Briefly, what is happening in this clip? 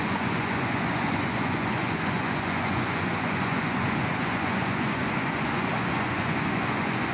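Fast, rocky mountain river rushing in white water: a steady, unbroken wash of noise.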